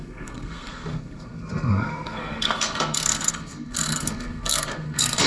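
Socket ratchet wrench clicking in quick runs as it turns the U-bolt nuts on a Brunswick pinsetter's pinwheel mount, with a louder metallic ring near the end.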